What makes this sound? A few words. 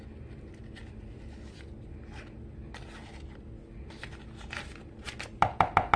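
knife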